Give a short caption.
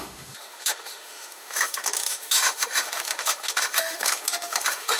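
Bamboo poles knocking and clattering against wood and stone.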